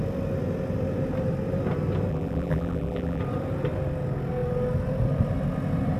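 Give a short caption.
Diesel engines of a Mahindra 475 DI tractor and a JCB 3DX backhoe loader idling steadily together, with a few faint clicks.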